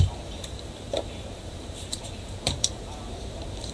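A few light clicks and knocks as hands handle the parts of an opened laptop. The loudest is a dull knock just after the start, with sharper clicks around a second in and near three seconds.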